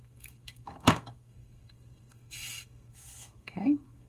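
Small paper-craft handling sounds: one sharp click about a second in, then two short scraping rustles as a liquid glue bottle's tip is worked over a small cardstock circle and the piece is picked up.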